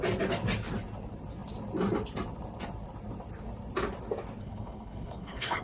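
Scattered light knocks and clatters of kitchen utensils being handled, about seven over a few seconds. A low steady hum cuts off right at the start.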